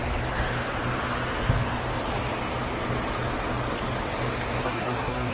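Steady rush of flowing dam tailwater, with a low, even hum underneath and one light knock a little under two seconds in.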